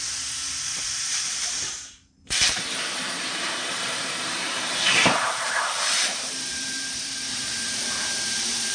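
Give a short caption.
CNC plasma cutter torch hissing as its arc pierces and cuts holes in 1/4-inch steel plate.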